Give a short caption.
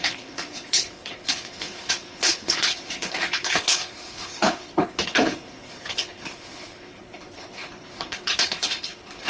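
Light, irregular clicks and taps of small plastic and metal parts being handled as a replacement flybar is fitted into the rotor head of a Madhawk 300 RC helicopter.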